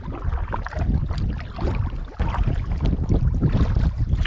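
Kayak paddling: paddle blades splashing and dripping in lake water in irregular strokes, over a heavy low rumble of wind buffeting the microphone.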